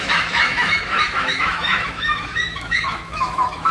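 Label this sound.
birds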